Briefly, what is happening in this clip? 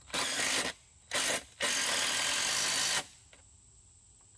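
Cordless impact driver running in a series of short bursts.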